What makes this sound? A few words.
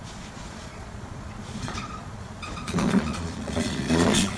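mower handling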